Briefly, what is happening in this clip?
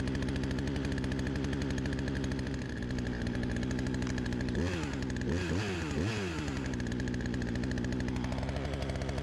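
A Poulan chainsaw's small two-stroke engine runs off choke and warms up just after a cold start on a newly fitted carburetor.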